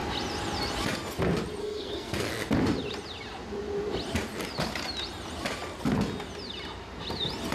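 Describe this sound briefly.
Atlas humanoid robot doing parkour: its feet land hard on boxes in an irregular run of knocks and thuds, with short squeaks, over a steady mechanical hiss.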